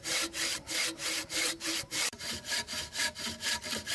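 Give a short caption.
Bow saw cutting through a dry, weathered log in steady, rapid back-and-forth strokes.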